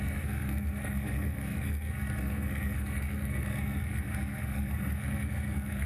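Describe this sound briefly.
A 250 hp Evinrude V6 two-stroke outboard driving an aluminium Anytec 750 SPD boat at a steady cruising speed: a constant low engine hum under a rush of wind and water.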